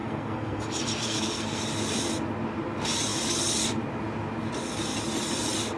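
Marker tip rubbing on an aluminium workpiece turning in a mini metal lathe, in four scratchy strokes of about a second each, over the faint steady hum of the running lathe.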